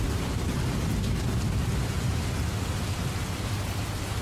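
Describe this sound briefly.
Rain-and-thunder ambience.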